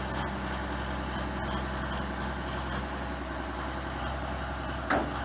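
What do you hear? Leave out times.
Versatile 800 four-wheel-drive tractor's diesel engine running at low speed as it drives slowly up onto a lowboy trailer.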